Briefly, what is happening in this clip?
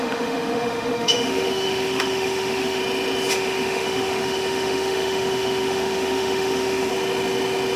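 Drive motor of an MK CopperHead orbital TIG weld head jogging the rotor to carry the tungsten around the tube.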